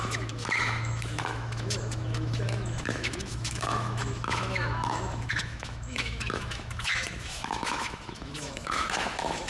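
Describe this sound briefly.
Pickleball rallies: repeated sharp pops of paddles striking a plastic pickleball.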